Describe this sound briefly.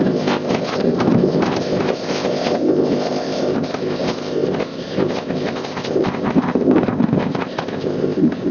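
Jet blast from a departing Airbus A380's four Rolls-Royce Trent 900 engines at takeoff thrust: loud, steady jet noise, with the blast buffeting the microphone.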